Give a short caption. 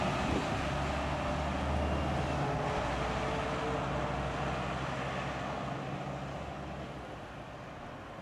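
Diesel engine of a fire engine running as it drives past and fades away. After a short lull, the diesel engines of two Scania fire engines start up loud and run steadily as they pull out of the station bays.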